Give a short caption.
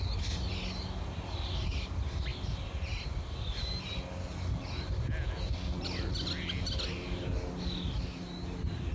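Wild birds chirping and calling in many short, scattered notes, over a steady low rumble.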